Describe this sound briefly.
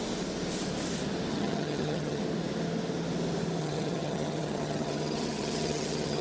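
Keihan electric train standing at the platform, its underfloor equipment running with a steady hum.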